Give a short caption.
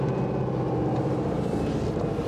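Motorhome engine running steadily at low speed, a constant drone with no changes.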